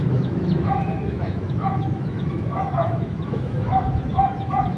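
A dog barking several times, about once a second, with small birds chirping throughout.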